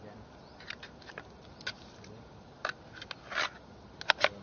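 Ring-pull tin of mackerel being opened by hand: scattered sharp metallic clicks, a short scrape about three-quarters of the way in as the lid is peeled back, and a quick cluster of clicks near the end.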